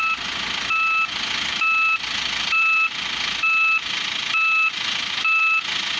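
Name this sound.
motor grader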